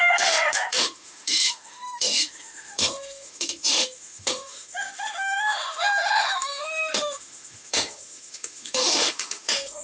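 A rooster crowing three times, rough calls of one to two seconds each at the start, in the middle and near the end. Between the calls a metal ladle clinks and scrapes against a wok.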